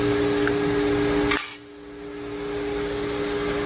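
Steady workshop background hum, like a fan or air handler, with two fixed pitches over a hiss. About one and a half seconds in there is a single click, and the whole sound drops away and fades back up over the next second, as at an edit cut.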